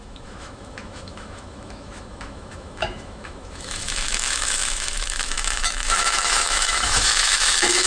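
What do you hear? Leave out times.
Quesadilla sizzling in a frying pan.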